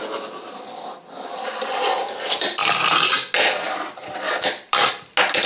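Fingerboard wheels rolling and scraping across a wooden tabletop, then a run of sharp clacks, about seven, as the deck is popped and lands on the wood.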